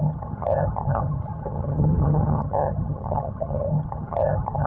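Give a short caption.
Muffled underwater sound: irregular gurgling bursts and low thumps, with no high tones.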